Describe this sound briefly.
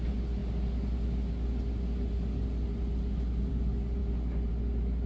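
Wind blowing, a steady low rumble and rushing noise, with a faint steady hum underneath.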